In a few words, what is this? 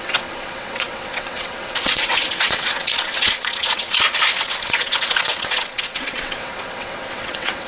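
card wrapper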